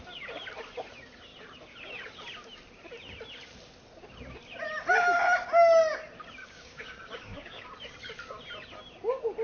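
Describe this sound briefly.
A flock of free-range chickens clucking steadily while they are fed.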